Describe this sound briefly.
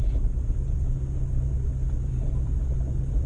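Off-road vehicle engine running steadily while driving a rough mountain road: a continuous low drone, with a few faint clicks and knocks and one brief higher scrape.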